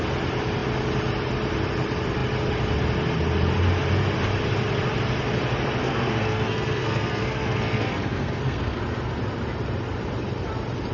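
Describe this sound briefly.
Steady mechanical drone, like an engine or machine running at idle.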